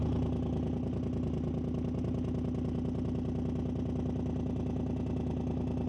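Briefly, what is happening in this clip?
2010 Polaris Sportsman 850 XP ATV's twin-cylinder engine running loud, its pitch shifting between steady speeds a few times. The exhaust is blown out where the L-shaped pipe bend meets the header, which gives it a nearly straight-piped sound.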